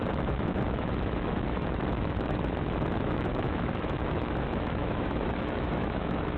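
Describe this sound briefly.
Onboard sound of an RC plane in flight: harsh rushing noise of air and the electric motor and propeller.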